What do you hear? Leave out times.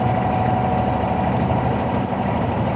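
An abra water taxi's diesel engine runs steadily as the wooden boat moves across the water, with a constant whine over the engine drone.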